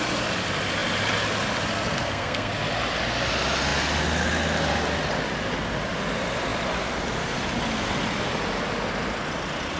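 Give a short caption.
A TER regional train passing over a level crossing.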